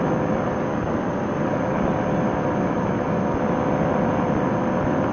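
Two-stroke paramotor engine and propeller running at a steady cruise with wind noise, heard muffled through a Bluetooth headset microphone.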